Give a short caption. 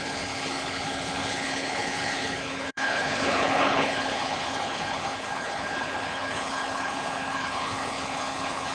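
Handheld hair dryer blowing steadily, a continuous whooshing airflow with a steady motor hum.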